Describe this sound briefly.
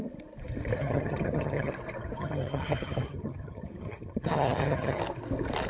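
Underwater sound of a scuba diver breathing through a regulator.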